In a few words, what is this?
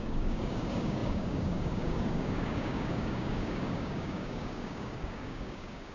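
ocean surf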